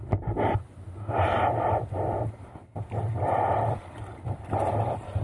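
A large Newfoundland-poodle cross dog panting heavily in rough breaths, close to the microphone.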